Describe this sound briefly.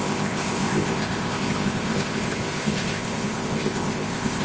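Kubota DC108X combine harvester's diesel engine running steadily under load as the machine cuts rice, a constant even hum with no changes in pace.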